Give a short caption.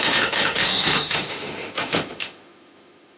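Brisk typing on a 1972 Brother Wizard Automatic manual portable typewriter.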